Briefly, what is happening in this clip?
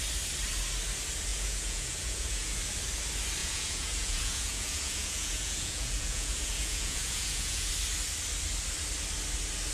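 Gravity-feed spray gun hissing steadily as compressed air atomises paint, over a low steady rumble of the spray booth's ventilation.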